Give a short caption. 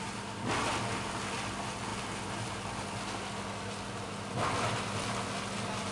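Polyurethane foam shredder running: a steady electric-motor hum under a loud rushing of air and cutting.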